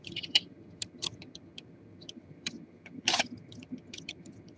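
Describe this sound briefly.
A foil trading-card pack and its cards being handled: an irregular scatter of short, faint crinkles, scratches and clicks.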